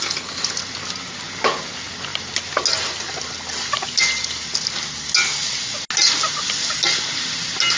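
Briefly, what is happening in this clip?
Steel spatula scraping and clinking against a metal wok as squid rings in chili paste are stir-fried.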